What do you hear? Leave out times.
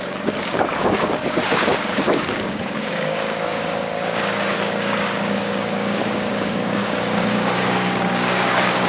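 Mercury 3.3 two-stroke outboard motor running steadily at low throttle while being run in, pushing a small inflatable boat, with water rushing past and wind on the microphone.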